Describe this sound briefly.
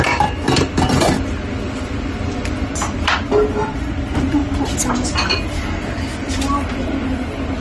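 A metal spoon clinking and scraping against a metal mixing bowl and a foil pie tin as creamy filling is spooned out.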